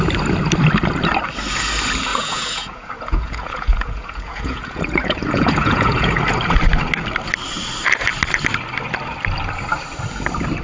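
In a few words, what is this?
scuba regulator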